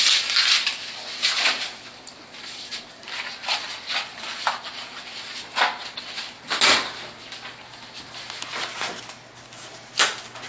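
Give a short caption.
Hands peeling an orange and moving an egg carton on a wooden butcher-block counter.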